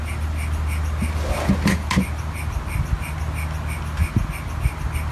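A few sharp clicks and taps, clustered about two seconds in, with two softer ones later, from fingers working a fitting at the carburetor end of a two-stroke push mower. Under them is a steady low hum and a faint, quick, high pulsing.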